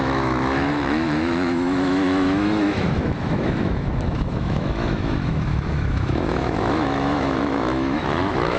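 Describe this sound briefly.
Motocross dirt bike engine revving hard, its pitch climbing and dropping over and over as the rider accelerates and shuts off around the track. Wind rush on the helmet camera runs under it.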